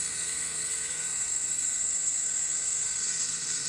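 Small CNC lathe running, with a steady whine and high hiss. Its spindle is turning a small workpiece while a drill held in the gang tool post feeds into the end of it.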